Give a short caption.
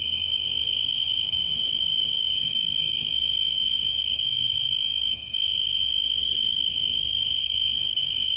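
Crickets trilling in a steady, continuous chorus.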